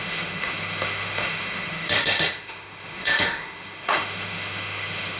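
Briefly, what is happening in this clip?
Chicken pieces frying in oil on high heat in a stone-coated pot, a steady sizzle.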